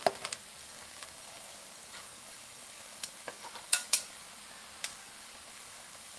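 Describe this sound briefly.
Tom yum soup boiling in an aluminium pot on a stove.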